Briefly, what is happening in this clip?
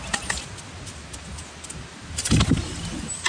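A few short, sharp clicks and knocks.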